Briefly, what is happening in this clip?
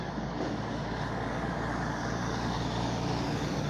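Heavy truck engine running as a semi-trailer truck with a flatbed drives past, over a steady hum of street traffic.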